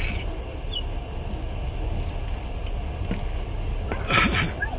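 Running noise of a passenger train carriage in motion: a steady low rumble, with a few faint squeaks and a brief hiss about four seconds in.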